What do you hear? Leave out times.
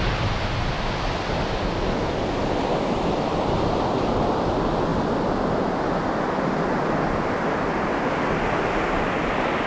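Ocean surf breaking on a sandy beach.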